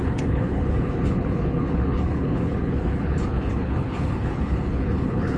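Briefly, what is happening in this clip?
Airliner cabin noise: the steady rumble and rush of the engines and airflow heard from inside the passenger cabin.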